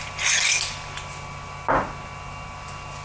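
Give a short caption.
Wooden spatula scraping and stirring mashed pumpkin with spices in a bowl, in a few short bursts.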